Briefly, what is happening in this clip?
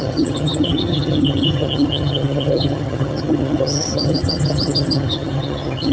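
Birds singing.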